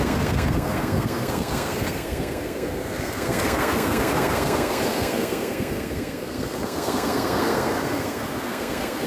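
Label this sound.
ocean waves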